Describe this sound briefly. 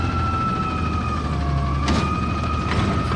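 Natural-gas Autocar Xpeditor garbage truck with a McNeilus Autoreach automated side-loader arm.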